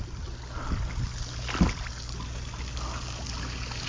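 Kayak paddling: water trickling and dripping off the paddle blades as they dip and lift. Two sharp knocks about two seconds apart, over a steady low hum.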